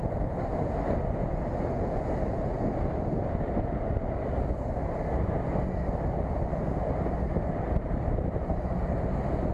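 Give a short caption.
Jeep Cherokee engine revving up and down as the off-roader works through snowy brush, with a steady whine alongside.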